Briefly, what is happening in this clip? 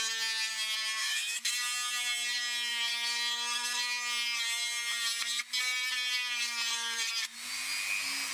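Handheld rotary tool with a small cutting bit grinding a V-groove into polyethylene plastic.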